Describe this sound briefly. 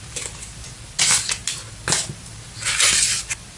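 Small plastic pieces and a plastic tray handled over slime.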